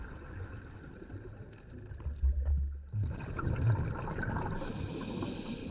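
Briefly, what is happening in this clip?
A scuba diver breathing through a regulator underwater.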